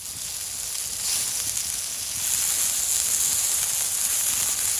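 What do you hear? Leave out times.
Raw beef patty sizzling on a hot, oiled flat stone heated over a wood fire.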